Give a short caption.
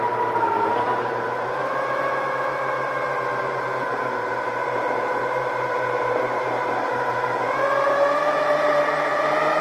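The twin electric motors and propellers of an RC plane whining steadily, heard from the camera on board.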